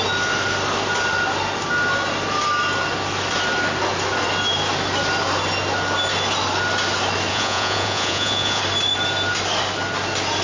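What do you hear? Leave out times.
Komatsu PC1250 excavator travelling on its steel crawler tracks.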